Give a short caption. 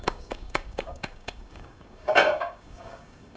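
Hands patting masa into tortillas.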